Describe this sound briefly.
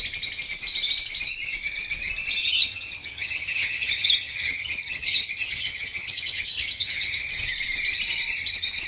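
A flock of peach-faced lovebirds chattering, many shrill chirps overlapping without pause.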